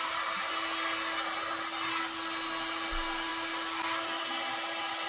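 Heat gun running steadily, a fan hum under a rushing blast of hot air, shrinking heat-shrink tubing over a soldered connector contact.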